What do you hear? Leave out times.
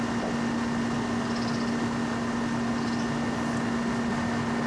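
Steady mechanical hum holding one low pitch, with a fainter high whine above it, unchanging throughout.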